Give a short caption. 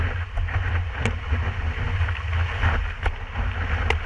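Water rushing and splashing around a stand-up paddleboard riding breaking waves, with frequent sharp splashes. A steady wind rumble on the microphone of a camera mounted on the board's nose runs underneath.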